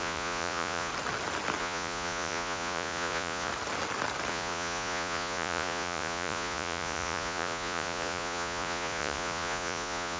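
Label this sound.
rain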